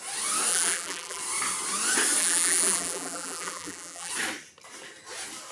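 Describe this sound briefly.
Kyosho Mini-Z RC car's small rear-mounted electric motor whining, rising and falling in pitch again and again as the throttle is squeezed and let off around the corners.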